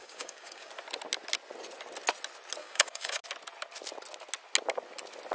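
Pine boards and thin wooden stickers knocking and clacking as they are laid on a lumber stack: a scatter of short, sharp wooden knocks at irregular intervals.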